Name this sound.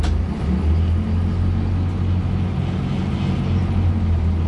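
bus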